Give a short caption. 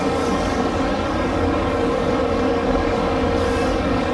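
HO-scale model diesel locomotive's sound system playing a steady diesel engine drone through its small onboard speaker as the model runs along the track.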